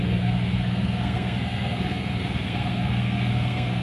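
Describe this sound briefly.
Two New Holland 1545 combine harvesters running steadily as they cut rice.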